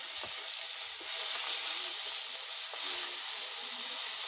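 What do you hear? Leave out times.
Garlic and dried fish sizzling in hot oil in a kadai, stirred with a metal spatula that scrapes the pan now and then.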